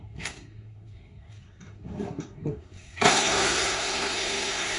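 A handheld power tool starts about three seconds in and runs steadily at one speed, much louder than the light clinks of hand tools before it.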